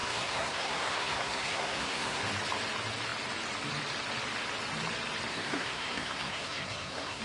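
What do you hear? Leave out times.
Tofu cubes deep-frying in hot oil in a wok, a loud steady sizzle as they are slid in from a colander; water still clinging to the cut tofu makes the oil sizzle and spatter.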